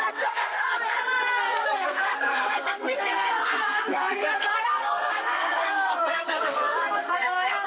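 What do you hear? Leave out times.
Crowd chatter: many people talking over one another at once, loud and continuous, with no single voice standing out.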